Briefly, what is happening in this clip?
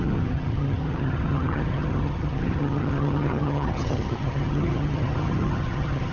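Mitsubishi Montero's engine running at low speed as the SUV crawls along a rutted dirt off-road trail, with one sharp knock late on.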